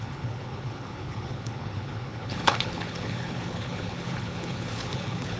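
Bacon frying in a cast iron skillet on a propane camp stove: a steady sizzle with scattered small pops over a low, even hum. A single sharp knock sounds a little under two and a half seconds in, after which the sizzle is brighter.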